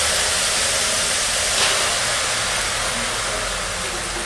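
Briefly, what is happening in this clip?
Wet, freshly drained mushroom pieces sizzling in a hot, dry kadhai as their water steams off: a steady hiss that slowly dies down.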